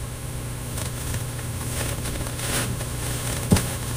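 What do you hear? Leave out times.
Soft rustling and crinkling of wired ribbon and deco mesh as hands pull and fluff the loops of a wreath, with a few light clicks, over a steady low hum.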